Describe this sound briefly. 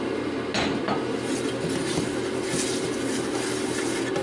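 Silicone spatula scraping barley flour out of a glass bowl and stirring it into hot oil in a steel skillet, making a roux, over a steady low hum.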